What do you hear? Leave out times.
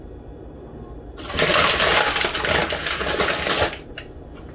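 Hand-crank metal flour sifter being turned.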